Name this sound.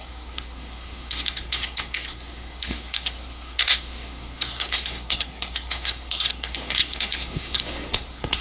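keyboard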